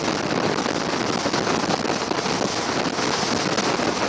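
Steady rush of wind buffeting the microphone on a motorboat running at speed, mixed with the churning of its wake.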